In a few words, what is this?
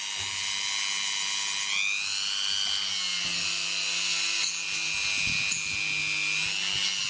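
rotary tool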